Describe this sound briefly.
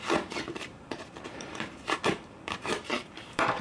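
Embossed cardstock pulled repeatedly over a bone folder to curl it, making about a dozen short papery scrapes at irregular intervals.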